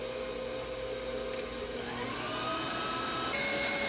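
Electric stand mixer's motor running steadily as it beats condensed milk and powdered sugar in a steel bowl. Its whine rises in pitch about two seconds in, then steps up higher and louder near the end as the speed is turned up.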